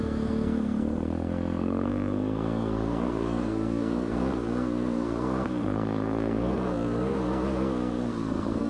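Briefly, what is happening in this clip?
Yamaha Warrior 350 quad's single-cylinder four-stroke engine running through a custom Rossier exhaust, loud and steady, its pitch rising and falling again and again as the rider throttles up and eases off on a dirt trail.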